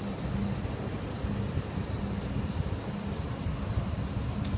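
Steady high-pitched insect chorus over a low, uneven rumble of wind and handling on the microphone.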